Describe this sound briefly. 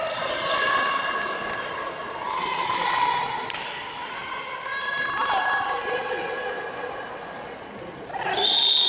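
Indoor handball match: the ball bounces on the wooden court while players' and spectators' voices call out and echo in the hall.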